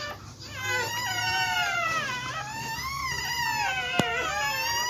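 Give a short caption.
Newborn Siberian Husky puppies squealing and crying over one another while they nurse: many thin, high cries, each rising and falling in pitch.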